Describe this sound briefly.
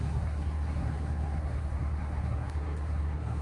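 A narrowboat's diesel engine running steadily as the boat cruises at low speed.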